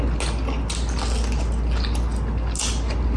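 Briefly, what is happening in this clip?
Close-miked mouth sounds of a person eating chicken and rice: chewing, biting and wet smacks.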